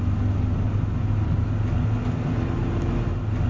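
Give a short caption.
Cabin noise of a stock UAZ Hunter accelerating to 80 km/h.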